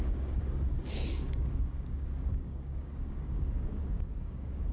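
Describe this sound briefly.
Wind buffeting the microphone: a loud, steady low rumble that flutters constantly.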